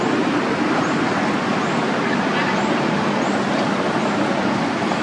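Steady background noise like distant road traffic, with faint short high chirps repeating about every three-quarters of a second.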